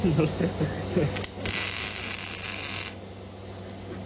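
MIG welder tacking a sheet-metal wheel tub panel: a steady arc crackle and hiss starting a little under two seconds in, lasting about a second and a half, then cutting off.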